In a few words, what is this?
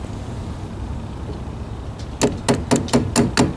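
hand tool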